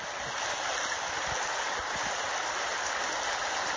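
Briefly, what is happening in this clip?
A shallow river running over a stony riffle: a steady rush of water.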